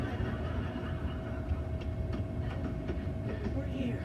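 Steady low rumble with a constant hum, and faint voices in the background.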